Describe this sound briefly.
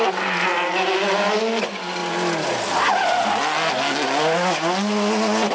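Subaru Impreza WRC rally cars' turbocharged flat-four engines driven hard on a tarmac stage, revving up and down through the gears as several cars pass in turn.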